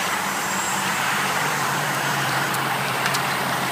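A motor vehicle engine running steadily with a low hum, its pitch stepping down slightly about a second in.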